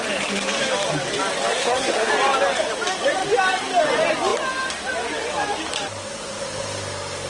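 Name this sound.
motorcycle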